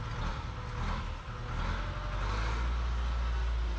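Zetor 7245 tractor's four-cylinder diesel engine running, heard from inside the cab, with a brief dip about one and a half seconds in and then a heavier, steady drone.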